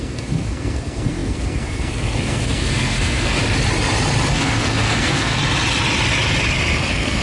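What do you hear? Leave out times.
Outdoor background noise: a low, uneven rumble.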